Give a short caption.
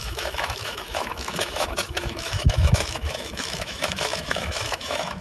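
Pedal-pump scooter in use: its mechanism and small wheels clicking and rattling irregularly over asphalt.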